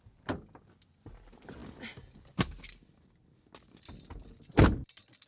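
Getting into a car: sharp clicks at the door handle, a seatbelt being pulled across, and a key ring jangling as a key goes into the ignition. One loud, deep thump about four and a half seconds in stands out above the rest.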